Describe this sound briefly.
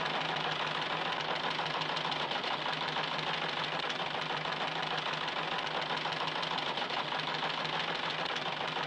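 Teleprinter printing a message.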